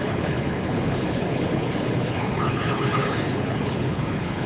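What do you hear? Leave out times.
Steady road traffic noise, an even wash of passing vehicles.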